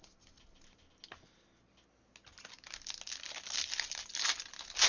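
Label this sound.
card pack wrapper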